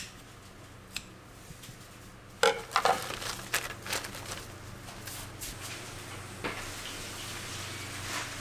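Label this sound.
kitchen utensils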